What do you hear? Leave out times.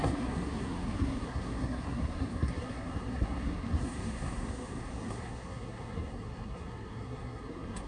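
ScotRail Class 170 Turbostar diesel multiple unit running past along the platform, its underfloor diesel engines humming steadily.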